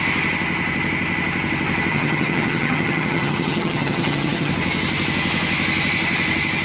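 A sawmill's large band saw running steadily: a continuous engine-like drone from the drive with a steady high whine from the blade on top.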